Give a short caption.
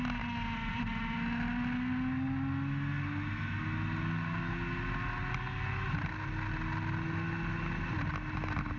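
Race car engine running at high revs, heard onboard at speed with a constant rush of wind noise.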